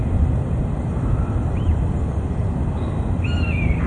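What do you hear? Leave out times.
Three short, high, arching animal calls, the last one the longest, over a low steady rumble.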